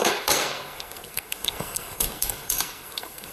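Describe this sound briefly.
Scattered metallic clinks and knocks as an engine's crankshaft main bearing cap and its bolts are handled and set back on the block over the crankshaft.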